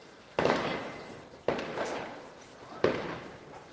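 Firecrackers going off: three sudden loud bangs a little over a second apart, each trailing off over about a second, the third the loudest.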